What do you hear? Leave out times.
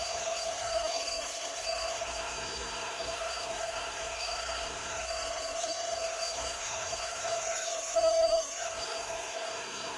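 VIVREAL 400 W electric HVLP paint sprayer running steadily while it sprays paint onto a wall: a constant whine from its motor-driven blower over a rush of air.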